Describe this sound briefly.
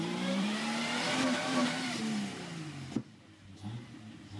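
Jeep Wrangler engine revving hard and falling back in about three long pulls, with a short lull between them, as the Jeep struggles to climb out of a mud hole where it is stuck.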